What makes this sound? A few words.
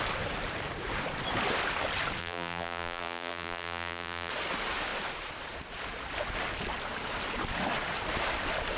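water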